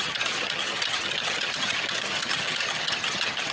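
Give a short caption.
Hockey rink ambience.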